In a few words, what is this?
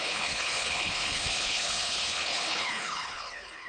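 power tool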